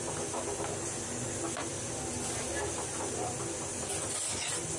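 Kitchen knife cutting through a rolled dough log onto a metal board: a single sharp click about two seconds in, then a few quick knocks and scrapes near the end, over a steady background hiss.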